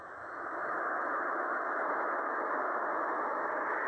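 Tecsun portable shortwave receiver's speaker hissing with steady band noise on 40 m lower sideband, through the narrow single-sideband filter. The station has faded into the noise. The hiss swells over the first second as the volume comes up, then holds steady.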